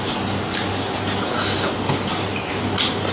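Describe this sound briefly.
Eating by hand: scattered small sharp clicks and wet smacks of chewing and of fingers mixing rice and fish curry on a plate.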